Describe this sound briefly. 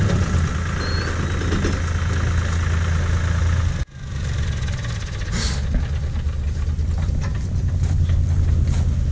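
Lincoln stretch limousine's engine running.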